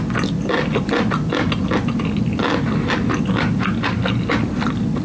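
Close-up crunchy chewing of a crisp slice of pickled radish: a run of sharp crunches about two a second, fading out after about four and a half seconds.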